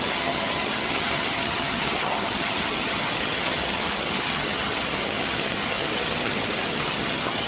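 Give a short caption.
Sawmill machinery running steadily.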